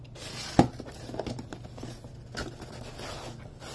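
Cardboard graphics-card box being handled and opened: card and paper scraping and rustling as flaps are pulled and folded, with one sharp tap about half a second in.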